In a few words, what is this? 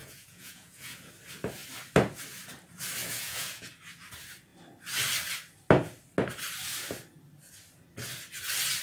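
spatula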